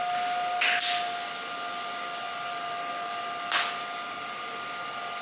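A welding arc strikes with a click about a second in and runs as a steady hiss for about three seconds before cutting off: a tack weld on the steel tubes of a hardtail chopper frame. A faint steady tone carries on underneath.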